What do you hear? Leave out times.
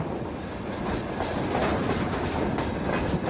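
Freight train of covered boxcars rolling past close by.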